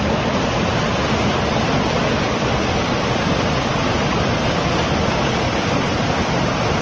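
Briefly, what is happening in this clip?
Small waterfall's white water rushing over rocks: a loud, steady rush of water with no change.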